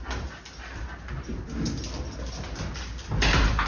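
A pet dog whimpering softly, with a brief thump near the end.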